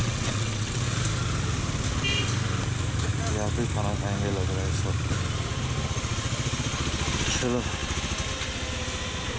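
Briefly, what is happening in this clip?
Motorcycle ride heard from the rider's own bike: the KTM Duke 390's single-cylinder engine running under way under heavy wind rumble on the camera microphone.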